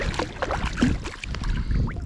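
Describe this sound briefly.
Water and handling noise as a hooked kahawai is lifted out of the sea onto a fishing kayak and unhooked.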